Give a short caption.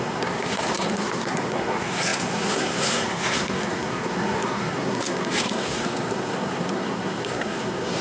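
Handling noise from a pair of Air Jordan 11 sneakers being moved about on their shoebox: scattered light clicks and rustles over a steady hiss.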